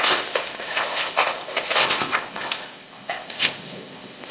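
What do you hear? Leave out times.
Kraft paper crinkling and crackling as it is folded and creased by hand.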